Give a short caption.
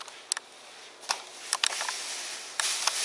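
Handling noise from a handheld camera being carried around a room: scattered light clicks and knocks.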